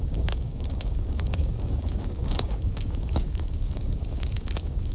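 Fire burning: a steady low rumble with scattered sharp crackles and pops.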